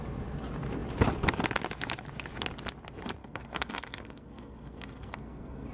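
A plastic snack pouch crinkling as it is picked up and handled: a dense, irregular run of crackles for about three seconds starting a second in, thinning out after about four seconds.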